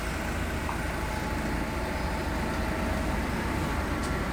Soundscapes > Urban
Bus slowly moving 20
Where: Hervanta Keskus What: Sound of a bus slowly moving Where: At a bus stop in the evening in a cold and calm weather Method: Iphone 15 pro max voice recorder Purpose: Binary classification of sounds in an audio clip
bus-stop, traffic